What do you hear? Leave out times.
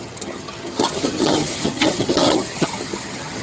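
Metal ladle clanking and scraping against a large iron wok as noodles and cabbage are stir-fried over high heat, with a steady sizzle.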